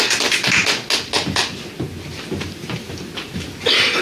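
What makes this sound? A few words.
applause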